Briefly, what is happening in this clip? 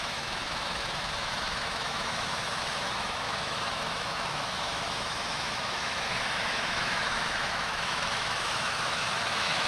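Sikorsky S-76 air-ambulance helicopter running on the ground with its rotors turning: a steady rush of turbine and rotor noise.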